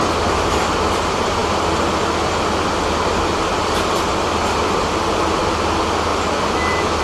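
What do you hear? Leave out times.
Tram running along the line, heard from on board.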